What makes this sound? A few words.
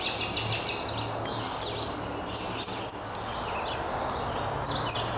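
bird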